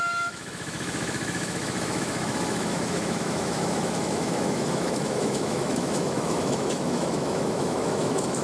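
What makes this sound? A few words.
miniature train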